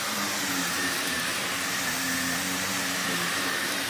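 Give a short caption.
Upright vacuum cleaner running steadily as it is pushed back and forth over carpet scattered with small debris.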